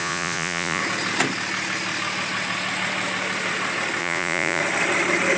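The 2005 Dodge Ram 3500's 5.9-litre common-rail Cummins inline-six turbo diesel idles steadily and grows a little louder near the end. There is a single sharp click about a second in.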